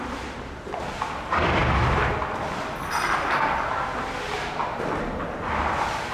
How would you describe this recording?
Inside a horse stable. The sound of the horse hooves on the stone pavement and their snorting. In the distance some horse keepers talking while cleaning the floor and a stable. Hosingen, Pferdestall, In einem Pferdestall. Das Geräusch von Pferdehufen auf dem Steinboden und ihr Schnauben. In der Ferne einige Pferdepfleger, die sich unterhalten, während sie den Boden und einen Stall sauber machen. Hosingen, étable à chevaux, A l’intérieur d’une étable à chevaux. Le bruit des sabots des chevaux sur le sol en pierre et leur hennissement. Un peu plus loin, des palefreniers discutent en nettoyant le sol et une étable.